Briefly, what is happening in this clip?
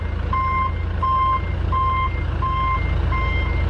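John Deere 310SG backhoe's four-cylinder turbo diesel running.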